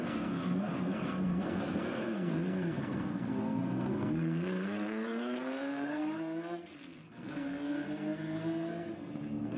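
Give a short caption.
Race car engines, several cars in turn, accelerating hard up through the gears: the engine note climbs steeply in each gear and drops back at every upshift, over and over.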